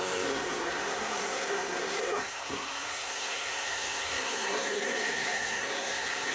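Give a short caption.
Electric angle grinder with an abrasive disc cutting through a plastic tail-light housing. The motor's whine sinks and rises in pitch as the disc bites into the plastic and eases off, with a few brief let-ups.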